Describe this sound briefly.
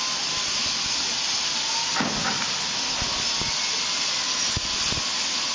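Steady, loud rushing hiss.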